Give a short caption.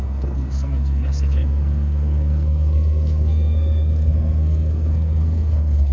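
Car driving, heard from inside the cabin: a steady low engine drone.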